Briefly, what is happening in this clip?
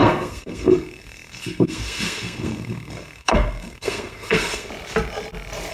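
Kitchen handling clatter.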